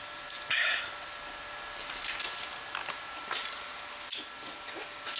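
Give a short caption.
Scattered light metallic clicks as the reversing gear and valve links of an Elliot Bay triple-expansion steam engine are moved by hand.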